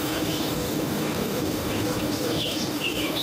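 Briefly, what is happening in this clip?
Outdoor ambience of small birds chirping and twittering in short repeated phrases over a faint steady hum.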